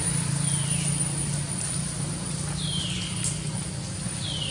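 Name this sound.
vehicle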